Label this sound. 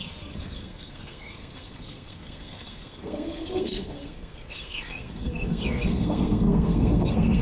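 songbird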